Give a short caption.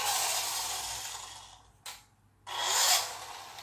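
Toy-grade RC car's small electric drive motor and gears whining as it drives, powered by 14500 lithium-ion cells in place of AA batteries.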